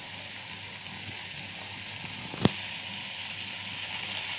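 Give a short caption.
Turmeric-coated shrimp sizzling steadily in a stainless steel pot, cooked dry with no water added.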